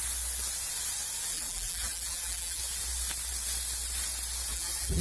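Small fish sizzling in hot mustard oil on an iron tawa: a steady frying hiss, with a short low thump near the end.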